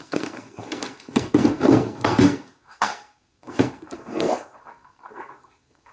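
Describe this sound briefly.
Cardboard box and packing being handled.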